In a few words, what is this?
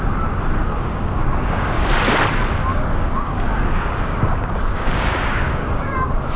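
waves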